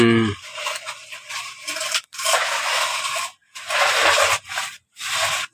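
Hands scraping and scooping sand and loading it into a plastic toy dump truck's bed: several short scrapes with brief gaps between them.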